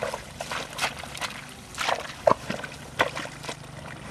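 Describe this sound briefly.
Hands groping and digging in wet mud and shallow muddy water, giving irregular squelches and small splashes.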